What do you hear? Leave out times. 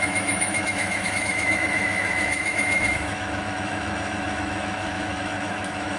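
Paramount BLC-1016 metal lathe running with a steady hum while a high-speed-steel boring bar cuts dry inside the workpiece under power feed.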